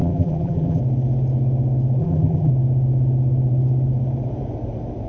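Interior exhaust drone of a 2013 Ford F-150's 5.0 L V8 through a Flowmaster 40 Series exhaust at highway cruise, heard inside the cab: a loud, steady, low pulsating note. The drone weakens a little near the end.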